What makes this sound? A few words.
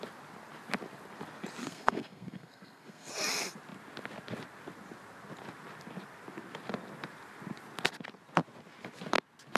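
handling noise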